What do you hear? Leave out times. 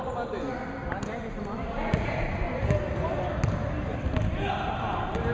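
A basketball bouncing on a hardwood gym floor in repeated sharp strikes, under the ongoing calls and shouts of players on the court.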